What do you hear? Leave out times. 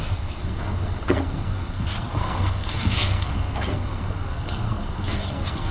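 A black marker writing on paper: a run of short, separate strokes as letters are drawn, over a steady low hum.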